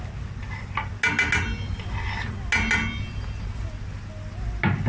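Chopped garlic pushed off a cutting board into a stainless steel pot of frying onions, with sharp ringing clinks against the pot: three quick ones about a second in, two more a second and a half later, and a couple of softer knocks near the end. A faint sizzle of onions frying in oil and butter runs underneath.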